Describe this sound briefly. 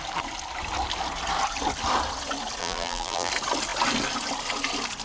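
Small spring-fed stream running and trickling over rock.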